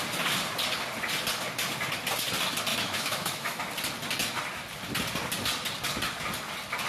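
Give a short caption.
Hailstorm with heavy rain: hailstones and rain pelting down, a loud, steady, dense clatter of countless small impacts.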